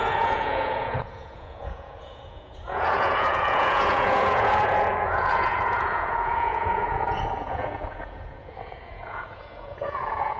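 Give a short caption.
Handball match play in an echoing sports hall: the ball bouncing on the court while players and spectators shout.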